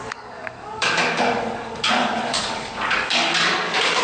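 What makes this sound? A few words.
voice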